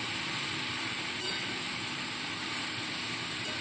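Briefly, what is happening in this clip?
Boiled ash gourd and fried hilsa heads sizzling steadily in hot mustard oil in a metal wok as they are stirred with a metal spatula, with a couple of faint scrapes of the spatula.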